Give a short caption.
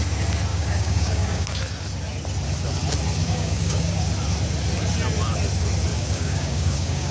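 Ford Mustang Boss 302R's V8 idling steadily, a low even engine note that does not change.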